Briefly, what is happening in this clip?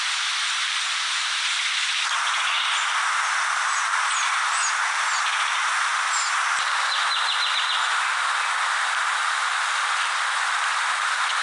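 Steady outdoor hiss of woodland background noise with faint, brief bird calls on top.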